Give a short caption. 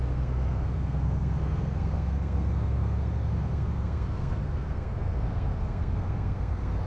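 Heavy truck's diesel engine running under way, with steady road and tyre noise.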